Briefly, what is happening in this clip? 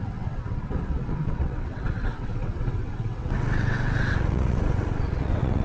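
Royal Enfield motorcycle engine running on the move with wind and road noise.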